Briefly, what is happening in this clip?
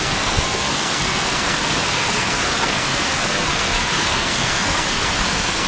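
Steady, even rush of water from a tall, narrow waterfall plunging down a rock face, a continuous hiss with no break or change.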